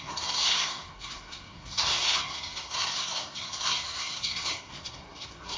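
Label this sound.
chain hoist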